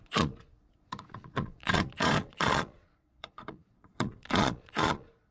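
Cordless driver run in about ten short trigger bursts, tightening the T50 Torx bolts of a pickup door's latch striker plate.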